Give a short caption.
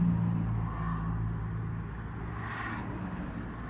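Road traffic: cars passing one after another over a steady low engine hum, swelling and fading several times.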